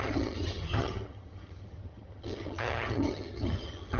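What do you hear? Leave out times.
Barbell loaded with bumper plates being lifted for hang power cleans.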